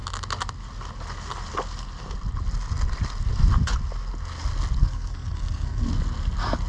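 A low steady rumble, with scattered short wet clicks and squelches from gloved hands handling a cow's heart and lungs.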